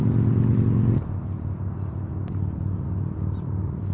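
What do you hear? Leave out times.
An engine running at a steady pitch.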